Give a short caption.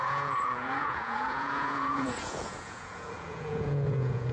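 Car engine revving and climbing in pitch under acceleration.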